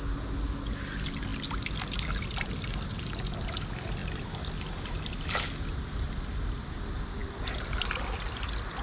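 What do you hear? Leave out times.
Water trickling and pouring off a cast net as it is hauled up out of the water and gathered in by hand, with many small splashes and drips, over a steady low rumble.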